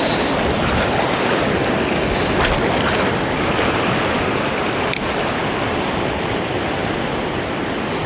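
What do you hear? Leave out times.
Small sea waves washing and surging over a rocky shoreline: a steady rushing wash.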